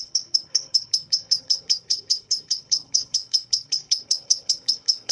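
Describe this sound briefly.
Fischer's lovebird in the long 'ngekek' trill.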